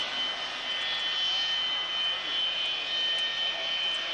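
US Air Force T-43A (Boeing 737-200) taxiing, its twin Pratt & Whitney JT8D turbofans giving a steady high whine over a rushing hiss.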